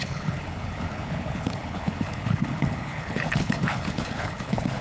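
Four-year-old Holsteiner mare cantering on sand footing: rhythmic, dull hoofbeats, louder and more distinct in the second half.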